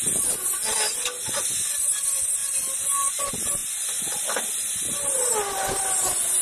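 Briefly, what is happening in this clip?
Abrasive cutting disc grinding through a steel bar: a steady, hissing cutting noise with a whine that wavers in pitch as the load changes.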